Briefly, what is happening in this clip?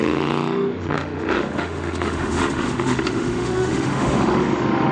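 A car engine revving hard and accelerating.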